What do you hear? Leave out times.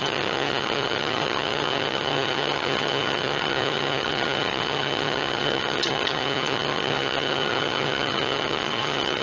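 Steady flight-deck noise of a Boeing 747-400ERF on final approach: an even rush of airflow and air conditioning over the engines, with a thin steady high whine.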